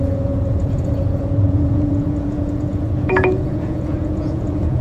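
Cabin of the Shanghai maglev train accelerating at around 80–95 km/h: a steady low rumble with a hum that creeps slightly up in pitch as the train gains speed. A brief ringing blip comes about three seconds in.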